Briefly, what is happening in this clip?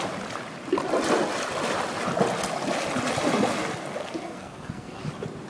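Pool water splashing and churning as a child dives forward and swims underwater somersaults.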